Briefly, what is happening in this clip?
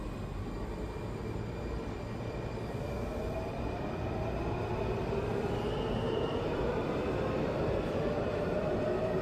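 A Washington Metro 3000-series train pulls out of the station. It starts with a low steady rumble.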